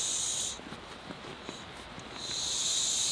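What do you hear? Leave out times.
Air hissing out through the valve of inflatable camping gear as it is pressed flat by hand.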